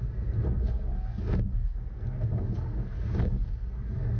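Coxed rowing eight under way, heard from a camera on the boat: a steady rumble of wind on the microphone and water along the hull. A sharp knock comes about every two seconds as the oars turn in their oarlocks on each stroke.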